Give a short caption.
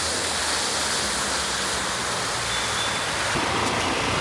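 Passenger boat's engine running steadily with wind buffeting the microphone, heard from on board.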